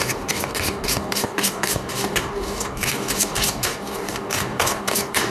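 A tarot deck being shuffled by hand: a run of quick, uneven card flicks and taps, several a second.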